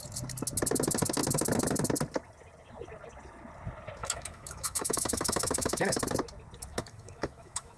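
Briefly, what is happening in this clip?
Socket ratchet clicking in quick runs as bolts on top of the cylinder head are worked loose.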